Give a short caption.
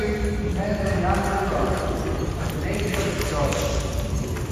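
Hoofbeats of a horse cantering on the sand surface of an indoor arena, with a voice talking indistinctly over them.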